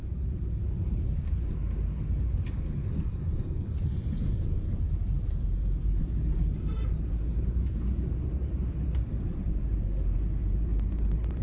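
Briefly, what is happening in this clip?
Car driving, heard from inside the cabin: a steady low rumble of road and engine noise.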